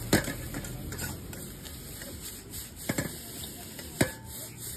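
Metal ladle stirring chow mein in a steel wok over a gas burner, scraping and striking the pan with a few sharp clanks over a steady hiss.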